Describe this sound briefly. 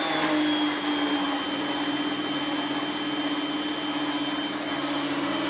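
Blendtec blender motor starting up and grinding raw pumpkin seeds into meal for pumpkin seed butter.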